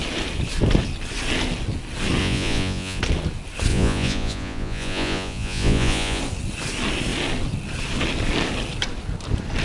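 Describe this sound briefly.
Full-suspension mountain bike riding a slushy pump track: tyres hissing over wet ground, wind buffeting the action camera's microphone in uneven gusts, and scattered knocks and rattles from the bike over the rollers.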